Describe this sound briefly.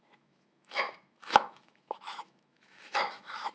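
Small kitchen knife slicing fresh strawberries on a wooden cutting board.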